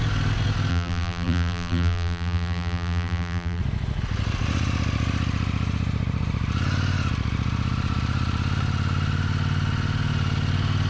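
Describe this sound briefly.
KTM 790 Duke's parallel-twin engine running at low speed, its pitch shifting up and down a few times with the throttle.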